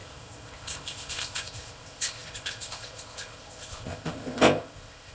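Aquarium water splashing and dripping, with scattered small clicks and a louder splash about four and a half seconds in, over a steady low hum from the tank's equipment.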